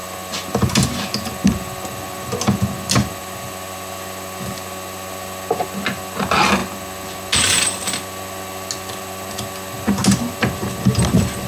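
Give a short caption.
Hornady Lock-N-Load AP progressive reloading press being cycled by hand: repeated metallic clicks and clacks as the ram strokes, the shellplate indexes and cases and bullets are set in, over a steady hum.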